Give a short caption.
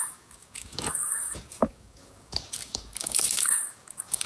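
Wrapping being peeled and torn off a Zuru 5 Surprise capsule ball in repeated bursts of ripping and crinkling, after a few scattered light clicks and taps from handling the ball.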